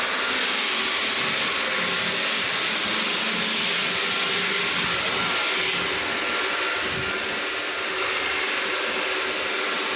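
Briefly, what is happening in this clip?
Steady machine noise: an even rushing hiss with a faint steady hum underneath, swelling slightly a few times.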